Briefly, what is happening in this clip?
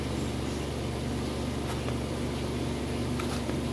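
Steady low mechanical hum throughout, with a few faint scraping clicks from a razor blade cutting a loudspeaker's paper cone.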